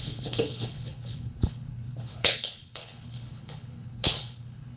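Play sounds from a child's bare feet on a hardwood floor and a swung cat wand toy: a few sharp slaps and quick swishes, about four in all, over a steady low hum.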